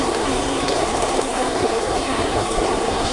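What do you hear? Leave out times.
Battered green chillies (mirchi bajji) deep-frying in hot oil in a kadai: a steady sizzle with bubbling and a few sharp crackles.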